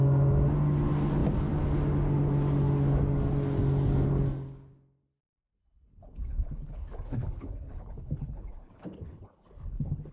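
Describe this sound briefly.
Two-stroke outboard motor pushing a small boat, with wind and water rush.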